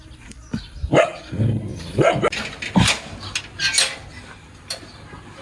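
A dog barking a few times, short sharp barks between about a half and three and a half seconds in.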